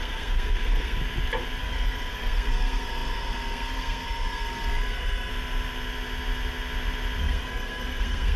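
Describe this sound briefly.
Heavy wrecker's engine running with a steady mechanical whine over a low rumble as the hydraulic winch works.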